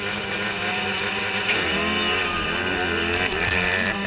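A pack of motocross dirt bikes, among them the rider's own Honda CR85 two-stroke, revving hard as they launch off the starting gate, several engine notes climbing and falling through the gears at once.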